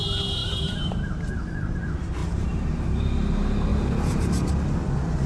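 Brake shoes of a Hero Splendor BS6 rear drum brake being scuffed with abrasive paper in quick back-and-forth strokes, roughening linings that had gone hard and were causing the brake noise. The rasping strokes start about three and a half seconds in.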